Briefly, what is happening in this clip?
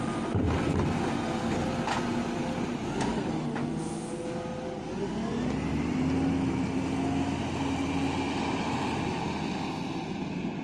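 Side-loader garbage truck's diesel engine running while the hydraulic arm works.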